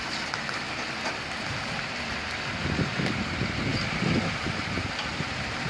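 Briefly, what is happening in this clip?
Diesel engine of a truck tractor unit running as it reverses slowly, under a steady hiss.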